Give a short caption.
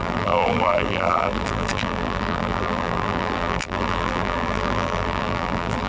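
A man sniffing and snorting hard through his nose again and again while working a beaded dog-tag chain up his nostril and out through his mouth.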